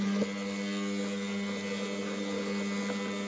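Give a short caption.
Benchtop hollow-chisel mortiser running with a steady motor hum.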